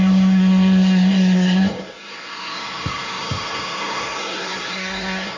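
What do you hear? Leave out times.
Compact 3-inch Milwaukee grinder cutting at the edge of a round hole in ceramic wall tile.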